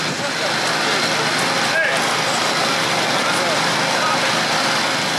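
Steady rushing noise of fire hoses spraying water onto a burning building, with a fire engine's pump running underneath. A brief shout rises above it a little over one and a half seconds in.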